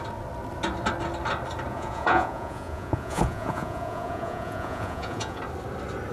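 A few sharp clicks and knocks. The loudest comes a little over two seconds in, and another follows about a second later. Under them runs a steady faint hum.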